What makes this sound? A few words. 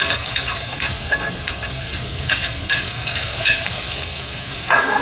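frying pan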